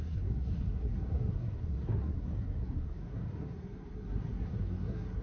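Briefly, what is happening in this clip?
Low rumble of a car's engine and tyres, heard from inside the cabin, as it drives slowly over steel loading ramps onto a ferry's car deck.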